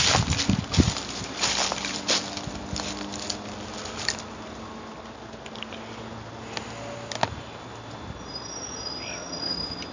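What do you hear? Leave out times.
Steady high-pitched insect drone in the trees.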